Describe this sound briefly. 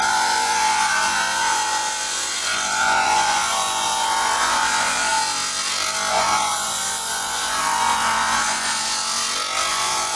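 Electric bench grinder running, with a wavering grinding sound as a part is held against the spinning wheel and worked back and forth to grind material away.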